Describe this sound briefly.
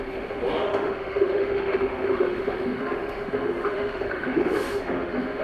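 Water gurgling and draining out of a giant toilet bowl crowded with floating plastic eggs, in a steady, noisy rush.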